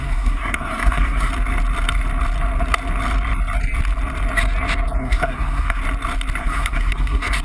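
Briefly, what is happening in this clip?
Mountain bike coasting fast downhill on a rough lane, heard through a bike-mounted action camera: a steady, loud rush of wind on the microphone and tyre noise, with a constant low hum and many small rattles and clicks.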